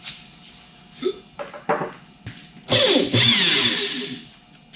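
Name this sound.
cordless drill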